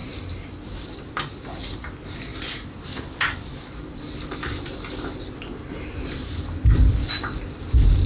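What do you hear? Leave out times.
Hands mixing crumbled millet flatbread with curd in a steel plate: soft squishing and crumbling.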